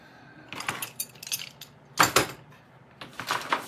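Metal tools and parts clinking and clattering as they are handled on a workbench, in several short bursts, the loudest about two seconds in.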